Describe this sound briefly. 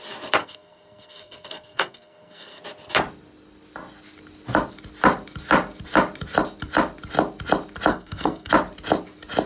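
Knife slicing a carrot on a bamboo cutting board, each cut a sharp knock of the blade onto the wood. After a few softer scraping strokes.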